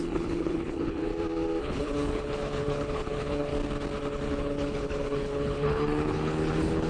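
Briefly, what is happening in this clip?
Yamaha FZ1 motorcycle's engine running at speed under heavy wind noise on the microphone.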